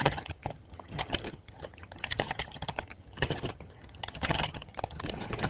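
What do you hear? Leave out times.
Close-miked crunching and chewing of M&M's candy-coated chocolates, dense and loud for about the first two-thirds.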